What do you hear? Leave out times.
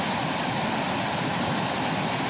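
River water rushing steadily over rocks and small rapids.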